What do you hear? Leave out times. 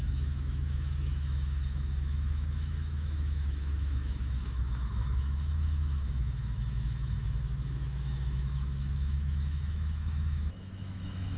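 Insects trilling steadily in a high, fast-pulsing night chorus over a low rumble.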